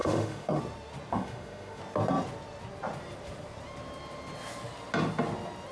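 Knocks and clinks of cookware at a gas hob: a frying pan and a small glass being handled, about seven sharp hits with short ringing. The loudest come about half a second in, near the middle and near the end.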